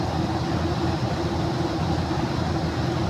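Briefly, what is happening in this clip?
Steady cabin noise of a Boeing 737-800 in flight, a low rumble of its CFM56 engines with airflow hiss, heard from a window seat.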